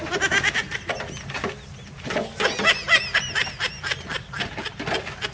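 High-pitched, squealing, laugh-like vocal sounds in two stretches, the first starting just after the start and the second from about two seconds in, wavering up and down in pitch.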